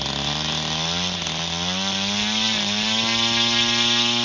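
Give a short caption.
Super Tigre 3000 two-stroke model engine, converted to run on gasoline, running and being revved up and down.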